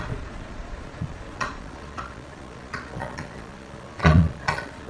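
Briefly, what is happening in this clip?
Scattered clinks and knocks of kitchen utensils and a pan being handled.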